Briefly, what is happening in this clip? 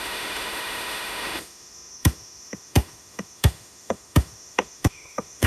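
A steady even hiss.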